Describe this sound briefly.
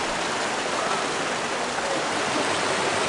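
Steady rushing of a mountain creek and small waterfall cascading over boulders.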